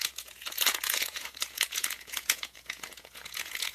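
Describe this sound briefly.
Plastic wrapper of a trading-card pack being torn open and crinkled by hand.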